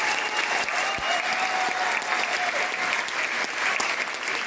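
Audience applauding steadily, with a few voices calling out over the clapping in the first couple of seconds.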